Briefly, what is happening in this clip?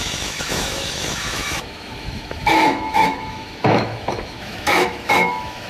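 Motorcycle brake shoes being worked one at a time on a belt-driven spindle machine.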